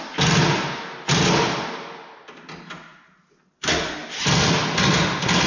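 A pickup's interior door trim panel being struck by hand to snap its plastic retaining clips home: about seven sharp thumps, three then four after a short pause, each ringing out in the shop.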